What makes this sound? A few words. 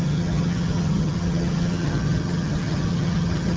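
outboard motor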